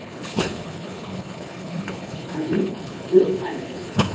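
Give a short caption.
Peeled raw potato pieces dropped by hand into an aluminium pot of chicken korma frying on the stove: a few sharp knocks as they land, over a steady sizzle.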